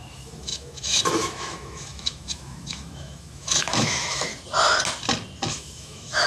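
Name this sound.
handling noise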